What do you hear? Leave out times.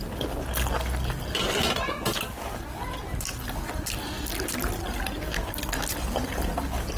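Close-miked eating sounds of two people eating rice and pork by hand: wet chewing and lip smacking, with many small clicks as fingers mix rice on steel plates.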